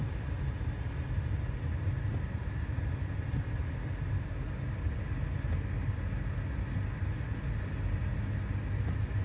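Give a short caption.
Car driving on a snow-covered road, heard from inside the cabin: a steady low rumble of tyres and engine.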